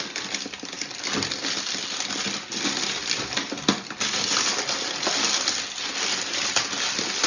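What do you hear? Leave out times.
Plastic inner bag of a cardboard cereal box crinkling as it is handled and pulled open.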